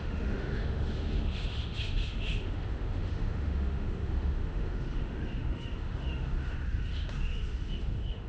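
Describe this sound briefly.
Small birds chirping in several runs of short, quickly repeated high notes, over a steady low city rumble.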